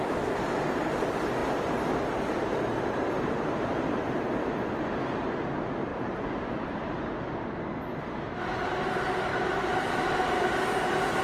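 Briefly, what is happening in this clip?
New York City subway trains moving through an underground station: a steady rumble and wheel noise of cars running on the tracks.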